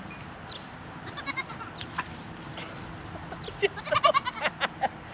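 Goats bleating: a short, quavering bleat about three and a half seconds in and a briefer one soon after, with a few faint chirps and ticks before.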